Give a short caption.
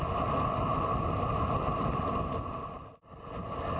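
Steady wind rush on the microphone of a camera riding on a bicycle descending a mountain road at speed, mixed with tyre noise on the asphalt.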